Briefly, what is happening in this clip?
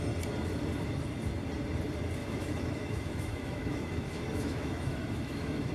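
Narrow-gauge freight wagons loaded with tank containers rolling past close by: a steady rumble and rattle of wheels on rail.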